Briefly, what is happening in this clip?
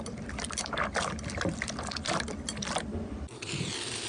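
Slime being squished and kneaded by hand, giving sticky clicks and pops.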